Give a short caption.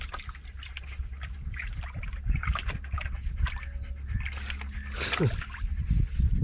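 Tazi sighthounds panting and drinking while standing in a shallow trough, with water sloshing around their legs.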